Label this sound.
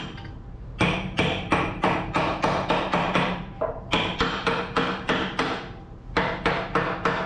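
hammer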